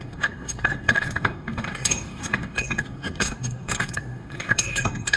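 1973 Honda CB750 camshaft being wiggled into the cylinder head, its steel lobes clinking and knocking against the cam journals: a run of irregular metallic clicks, some ringing briefly.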